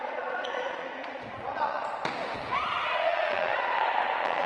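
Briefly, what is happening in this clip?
Indoor volleyball being played: the ball is struck several times with sharp slaps, amid shouting voices of players and spectators.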